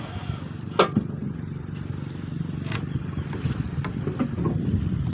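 Small outrigger boat's engine running with a steady low drone, getting louder near the end. A sharp knock comes about a second in.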